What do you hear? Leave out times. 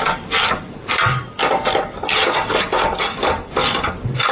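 Socket ratchet clicking in quick repeated bursts of strokes as the nuts on a new exhaust pipe sleeve clamp are tightened.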